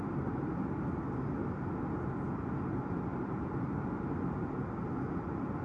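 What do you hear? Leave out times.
Steady cabin drone of a Boeing 737-9 MAX in flight, heard from inside the cabin: its CFM LEAP-1B engines and airflow make an even, low rumble with a faint steady hum.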